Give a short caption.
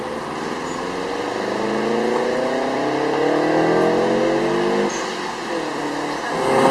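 Performance car engines accelerating hard, several times over: each engine note climbs in pitch through the gears.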